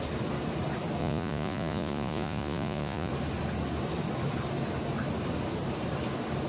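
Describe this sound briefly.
Shower running, water spraying down steadily.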